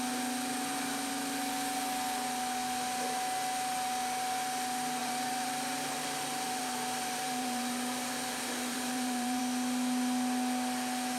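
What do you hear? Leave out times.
Three-spindle CNC mortising machine running, its spindle motors giving a steady high whine that swells a little now and then as the bits cut mortises into wooden chair parts.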